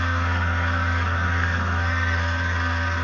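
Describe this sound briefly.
Ig-Max 1607 500W PC power supply running: a steady, unbroken low hum with several steady higher whines over it.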